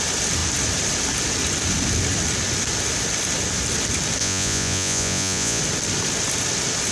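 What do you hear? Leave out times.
Heavy rain falling steadily.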